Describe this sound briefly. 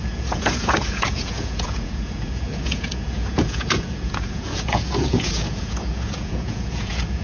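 Hands handling a CD album's paper booklet, card sleeve and plastic jewel case: scattered taps, clicks and rustles of paper and plastic.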